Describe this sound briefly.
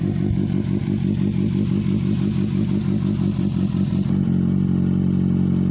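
Kawasaki Z800's inline four-cylinder engine idling steadily through an aftermarket Two Brothers Racing slip-on muffler. Later on come three quick throttle blips, each revving up sharply and falling straight back to idle.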